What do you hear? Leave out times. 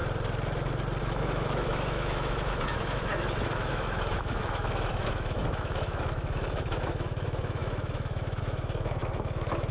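Motorcycle engine running steadily as the bike is ridden.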